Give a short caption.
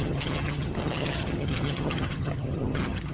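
Mountain bike descending a downhill trail at speed: a continuous deep rumble of wind on the microphone and tyres on dirt, with frequent sharp clicks and rattles from the bike.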